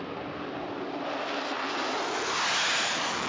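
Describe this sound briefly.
F-35B's single F135 jet engine whining steadily at low power, with several high steady tones.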